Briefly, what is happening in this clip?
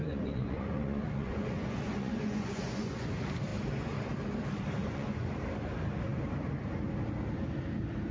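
Car driving through a road tunnel, heard from inside the cabin: a steady low engine and tyre drone.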